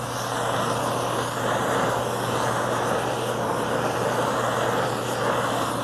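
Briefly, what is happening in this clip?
Oxy-acetylene torch flame hissing steadily as it heats a steel body panel, over a low steady hum.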